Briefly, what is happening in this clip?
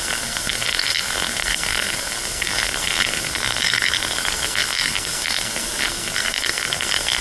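Underwater camera towed through the water on a fishing line behind a soft-bait lure.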